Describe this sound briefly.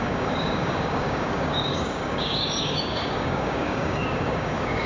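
Songbirds chirping on and off.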